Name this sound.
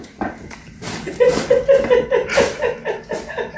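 laughter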